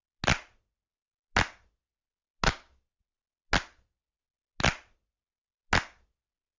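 A sharp click, six times at even spacing a little over a second apart, each with a short fading tail.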